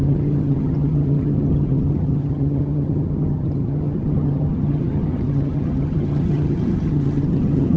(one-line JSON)
{"title": "港南風景區, Xiangshan Dist., Hsinchu City - Sound of the waves and fighters", "date": "2017-09-21 08:39:00", "description": "Sound of the waves, There are fighters taking off in the distance, Zoom H2n MS+XY", "latitude": "24.82", "longitude": "120.91", "altitude": "6", "timezone": "Asia/Taipei"}